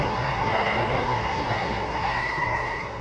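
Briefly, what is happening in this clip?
JR East E233 series electric commuter train pulling away from the platform and accelerating past, its traction motors whining upward in pitch over the rolling rumble of the wheels.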